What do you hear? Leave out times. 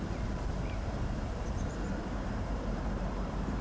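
Outdoor ambience: a steady low rumble that grows slightly louder over time, with a few faint high chirps.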